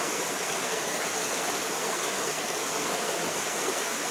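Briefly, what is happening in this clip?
Shallow stream running over rocks and a small cascade: a steady rush of water.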